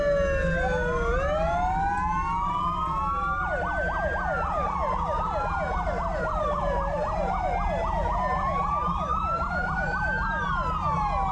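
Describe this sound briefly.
Several emergency-vehicle sirens of fire-brigade vehicles wailing at once, their rising and falling sweeps overlapping out of step.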